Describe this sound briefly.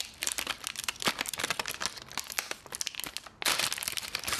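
Clear plastic wrap being crinkled and peeled off a bicycle pedal by hand. The irregular crackling starts sparse, grows busy, and ends with a dense burst of crinkling.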